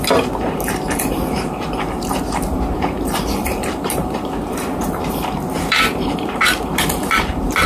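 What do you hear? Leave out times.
Close-miked eating: chewing with a spoon clinking and scraping against a plate of rice.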